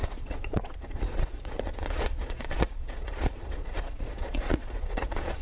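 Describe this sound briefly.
Close-miked ice eating: dense crunching and crackling as ice is bitten and chewed, with a metal spoon scraping against a glass bowl.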